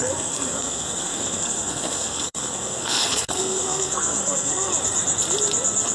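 Insects chirring outdoors: a steady, high-pitched trill pulsing rapidly, like crickets, with a brief hiss about two and a half seconds in and faint voices underneath.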